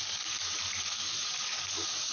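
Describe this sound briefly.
Carrots and green beans simmering in a little water and oil in an aluminium wok, a steady bubbling sizzle.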